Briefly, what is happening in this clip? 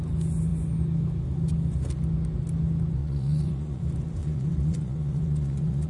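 Airbus A340 engines heard from inside the cabin over the wing: a steady drone with a strong low hum at an even pitch, not spooling up, as the airliner moves slowly on the ground.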